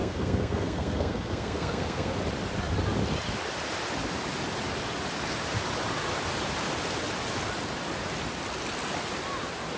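Ocean surf breaking and washing up a sandy beach, a steady hiss. Wind buffets the microphone with a low rumble for the first three seconds or so, then eases off.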